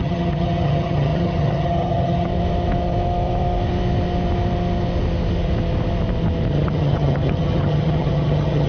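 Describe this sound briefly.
Yamaha YZF-R6's inline-four engine running at a steady cruise, its pitch drifting gently up and down with small throttle changes, over a steady rush of wind.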